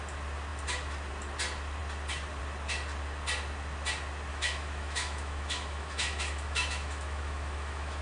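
Computer mouse clicking: about a dozen sharp clicks, roughly one every half second, over a steady low hum.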